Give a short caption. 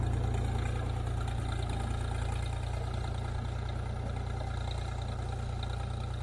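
Swaraj 744 FE tractor's three-cylinder diesel engine running steadily while it pulls a sugarcane planter through the field.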